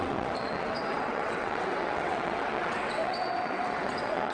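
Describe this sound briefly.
Table tennis ball clicking off rubber paddles and bouncing on the table in rallies, with the chatter of many voices echoing in a large sports hall throughout.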